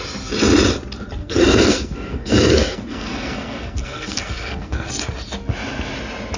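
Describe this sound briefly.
A person slurping ramen noodles from budae-jjigae.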